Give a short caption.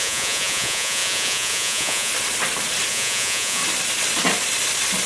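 Steady sizzling of food frying in a pan on a stovetop, with a few light knocks of cookware.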